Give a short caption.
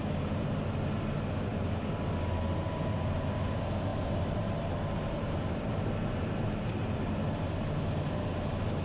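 John Deere 7530 tractor's six-cylinder diesel engine running steadily under load as it pushes a front snow plow, heard inside the cab.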